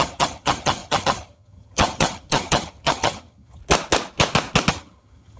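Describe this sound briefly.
Pistol fired rapidly in three quick strings of about twenty shots in all, many in fast pairs, with short breaks between strings as the shooter moves to new positions.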